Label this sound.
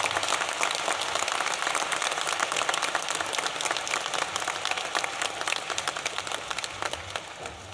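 applause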